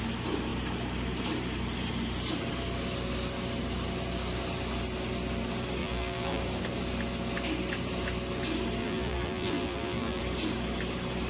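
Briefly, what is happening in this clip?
Automatic girth welding machine running while it lays a submerged-arc capping bead on a tank's horizontal seam: a steady machine hum with several fixed tones and a constant noise, unbroken throughout.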